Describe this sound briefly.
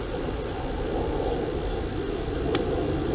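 Steady low outdoor background rumble.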